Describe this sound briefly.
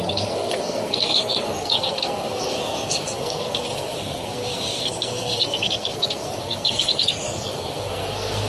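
Frequent short bursts of high, rapid bird chirping over a steady hiss of outdoor background noise.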